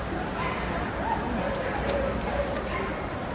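A dog gives a short, high yelp near the end, over the steady murmur of chatter in a crowded show hall.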